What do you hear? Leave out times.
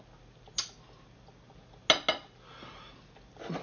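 Cutlery clinking and scraping against plates and takeaway containers while eating: scattered short clicks and brief scrapes.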